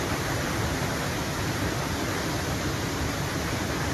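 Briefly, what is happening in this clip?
A waterfall pouring with force onto rock: a loud, steady, unbroken rush of falling water.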